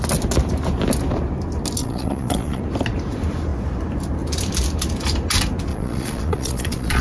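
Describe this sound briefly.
Cat playing with a feather teaser toy on a cloth bed cover.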